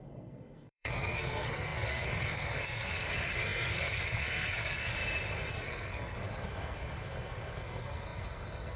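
Electric commuter train running past: a steady rumble with a high steady whine above it, starting suddenly about half a second in and slowly fading toward the end.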